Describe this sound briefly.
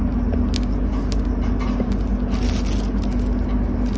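Budgerigar eating foxtail millet seeds, cracking and husking them with its beak: scattered small, irregular clicks and crackles over a steady low hum.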